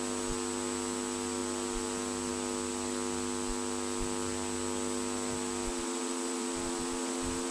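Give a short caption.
Steady electrical mains hum: a buzz with many evenly spaced overtones and a thin high whine above it, unchanging throughout.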